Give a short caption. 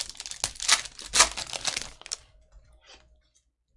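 A Panini Mosaic trading-card pack wrapper being torn open and crinkled by hand.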